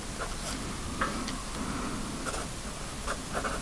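Fine-tip pen writing on a lined paper notepad: faint, short pen strokes at irregular intervals.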